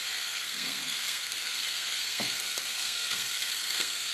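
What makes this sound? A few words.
stir-fry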